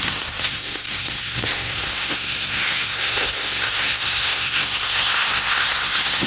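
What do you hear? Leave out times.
Mackerel frying without oil in a stainless steel Saladmaster pan: a steady high sizzle with faint crackles.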